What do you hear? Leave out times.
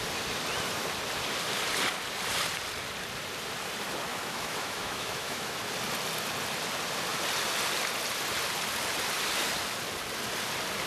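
Small sea waves washing in and out among granite boulders on a rocky shore.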